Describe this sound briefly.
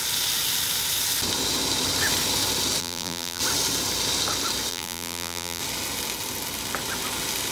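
Beef flat iron steak searing in a grill pan on a gas hob. A few sharp clicks and knocks come first.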